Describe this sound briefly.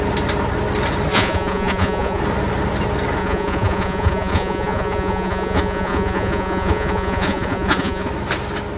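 Portable line boring machine running, its boring bar turning in the worn attachment bore and taking a light cut.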